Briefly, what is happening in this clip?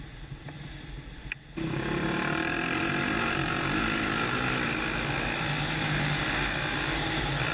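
Honda CRF450R dirt bike's four-stroke single-cylinder engine heard from the rider's helmet.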